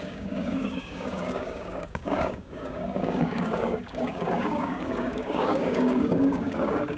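Thin tamarind curry boiling in a large aluminium pot, sloshing and bubbling as it is stirred with a steel ladle.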